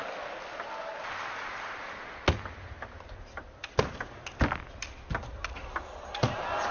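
Table tennis rally: a celluloid ball clicks sharply off the rackets and the table, a quick string of hits about every half second to a second, starting a couple of seconds in. Before the rally, a hall crowd's noise fades down, and it swells again near the end.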